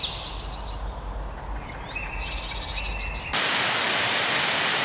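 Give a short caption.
Outdoor forest ambience cut together in sections: birdsong over a low rumble.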